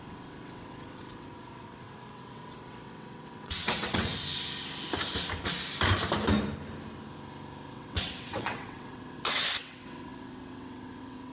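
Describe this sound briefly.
Diaper pressing and packing machine running with a steady hum, broken by loud hisses of released compressed air.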